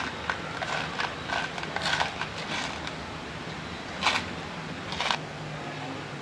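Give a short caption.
Small parts rattling and clicking in a plastic tub as hands rummage through it: a run of short clicks and rustles.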